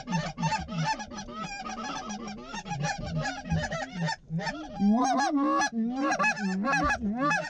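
Goose honking and clucking: many rapid, overlapping calls, some sliding in pitch, growing louder about five seconds in.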